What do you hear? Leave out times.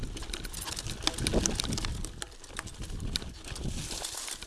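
Mountain bike rolling fast down a dirt forest trail: a steady low rumble from the tyres with frequent sharp rattles and knocks as the bike bounces over bumps.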